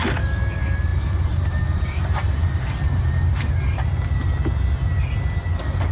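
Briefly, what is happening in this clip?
PowerFold third-row seats of a 2016 Ford Explorer Platinum folding themselves flat under electric power.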